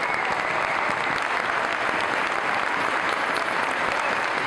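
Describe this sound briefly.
A large audience applauding: many hands clapping in a dense, steady stream.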